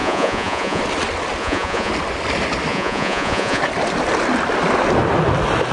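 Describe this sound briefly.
Sea waves washing against shoreline rocks, a steady rushing noise that swells and eases, with wind on the microphone.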